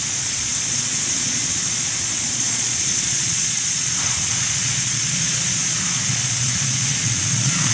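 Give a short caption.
A steady high-pitched hiss with a faint low hum underneath.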